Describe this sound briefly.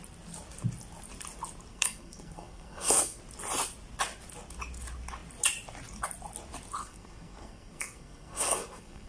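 A person eating chicken adobo and rice by hand and chewing, with irregular wet mouth smacks and clicks.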